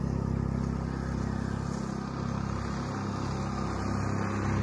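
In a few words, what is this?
vehicle engine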